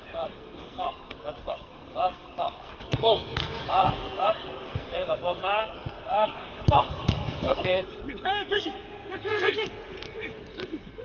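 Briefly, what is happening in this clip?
Footballs being struck on a grass pitch in an empty stadium.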